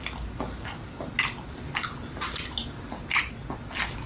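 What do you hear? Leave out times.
Close-up chewing of soft, chewy Filipino rice and cassava cakes (kakanin).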